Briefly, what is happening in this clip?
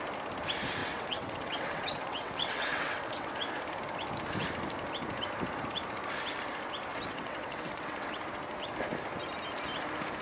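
Birds chirping in quick series of short, high notes over the steady hiss of bicycle tyres and wind while riding a muddy path.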